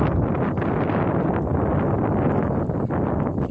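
Wind buffeting the microphone in a loud, steady rush, over the engine of a Cessna 172 light aircraft running as the plane moves away down the grass runway.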